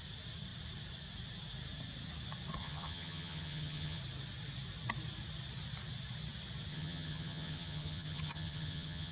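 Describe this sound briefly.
A steady high-pitched insect whine without a break.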